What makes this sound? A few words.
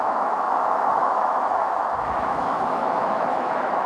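ambient drone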